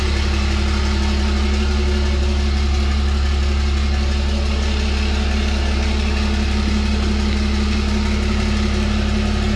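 6.7-litre Cummins turbo-diesel inline-six idling steadily, running just after its first start.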